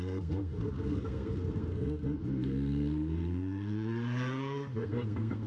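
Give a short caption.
Yamaha XJ6 inline-four through a straight-piped 4-into-1 exhaust, the motorcycle pulling away from low speed.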